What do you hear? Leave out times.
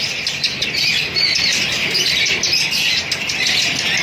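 Many caged birds chirping continuously in dense, overlapping short chirps, over a steady background hum.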